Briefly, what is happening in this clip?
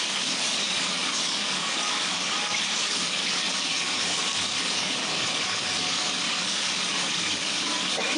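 A kitchen tap runs steadily into a sink while things are washed by hand.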